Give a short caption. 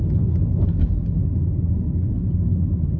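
Low, steady road and engine rumble of a moving car heard from inside the cabin.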